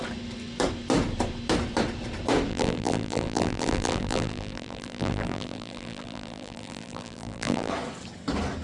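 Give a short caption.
Metal spoon stirring and knocking against a metal cooking pot on a gas stove.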